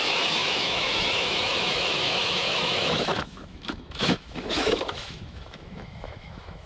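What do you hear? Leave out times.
Cordless drill driving an ice auger through the ice.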